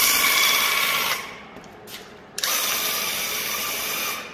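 Graco handheld airless paint sprayer's pump buzzing steadily while the trigger is held, spraying paint onto a door rail. The buzz runs in two passes: it cuts off a little over a second in, and after a short pause starts again for nearly two seconds before stopping.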